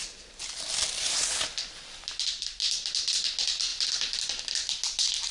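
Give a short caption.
Artificial flowers rustling and crinkling close to the microphone as long-nailed fingers brush and scrunch their petals and beaded stems.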